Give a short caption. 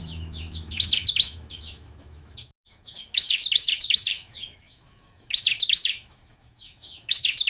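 Bar-winged prinia (ciblek) singing.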